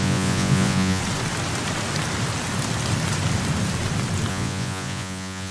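Steady rain falling, many small drop patters over a low rumbling underneath. It fades out near the end.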